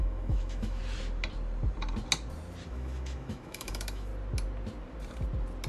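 Socket ratchet clicking in quick runs of pawl clicks as it turns a long bolt into a stuck star washer on a brake backing plate, with one sharp, louder click about two seconds in.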